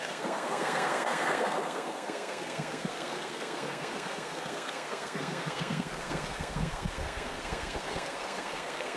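Fast-moving river current rushing steadily, with a stretch of low rumbling on the microphone a little past the middle.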